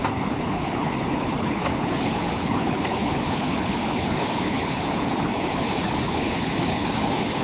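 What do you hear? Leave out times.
Steady rush of whitewater pouring over a rocky creek cascade.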